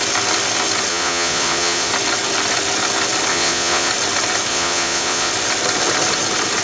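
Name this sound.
lathe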